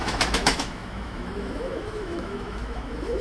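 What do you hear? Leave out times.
Miro tumbler pigeons cooing in the loft, several low rising-and-falling coos in a row.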